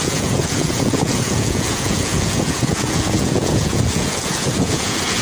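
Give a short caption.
Heavy rain pouring steadily, with wind buffeting the phone's microphone.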